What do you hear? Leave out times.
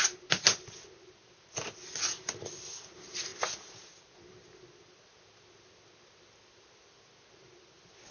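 Quarter-inch double-sided tape being pulled off its roll and pressed along the edges of a sheet of cardstock.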